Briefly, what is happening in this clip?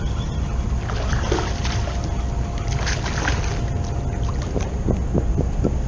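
Water splashing beside a kayak as a hooked speckled trout thrashes at the surface, in two bursts, over a steady low rumble of wind and water.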